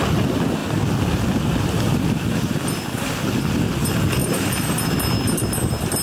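Dog sled moving over snow behind a running husky team: a steady rushing noise of the runners gliding, with wind buffeting the microphone.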